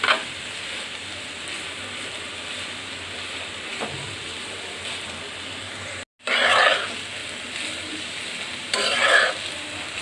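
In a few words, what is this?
frying pan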